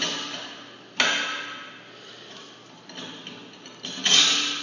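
Two sharp metallic clacks about three seconds apart, each fading over about a second, with a few faint clicks between them. They come from locking pliers working a nut and socket on a steel threaded tie rod as a cast iron radiator is drawn together.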